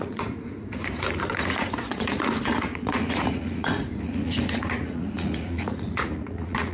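Hands handling a foam block, small circuit boards and a clear plastic storage box, making irregular clicks, scrapes and rustles, busiest from about half a second in.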